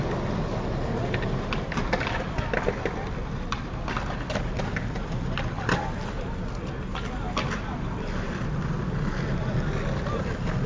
skaters at Praça da Batalha, porto